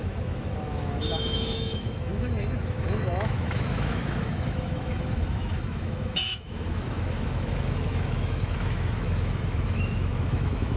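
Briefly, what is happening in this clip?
Busy street traffic heard while riding through it: a steady engine and road rumble.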